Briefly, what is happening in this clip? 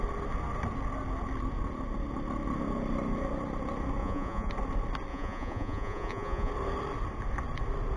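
Motorcycle engine running steadily while riding in city traffic, with wind and road noise on the microphone.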